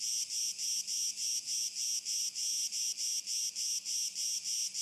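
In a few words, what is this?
cicada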